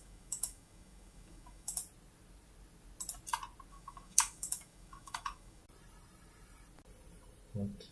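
Computer mouse clicking: a dozen or so sharp, separate clicks spread unevenly, several in quick pairs, as profiles are selected in CAD software.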